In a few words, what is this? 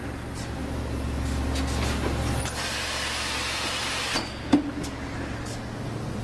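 thermoforming machine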